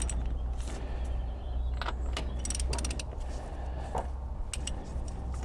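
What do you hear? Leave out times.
Ratchet wrench with a spark plug socket clicking as it unscrews a spark plug from the cylinder head.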